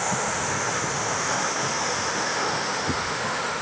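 Small waterfall pouring over rock and splashing into a pool, a steady rush of falling water. It is running full with rainy-season water.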